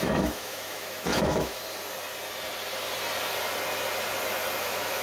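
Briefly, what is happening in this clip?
Canister vacuum cleaner running steadily, with a dozen or so short, loud bursts as scraps of torn shiny leggings fabric are sucked up the wand.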